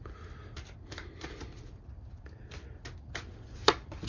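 Tarot cards being handled and shuffled: a scatter of light card clicks and flicks, with one sharper snap near the end.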